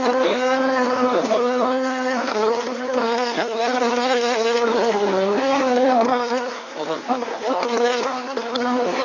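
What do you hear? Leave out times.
Honeybees buzzing around an open hive: a loud, steady hum of many bees, with single bees passing close to the microphone in wavering pitch.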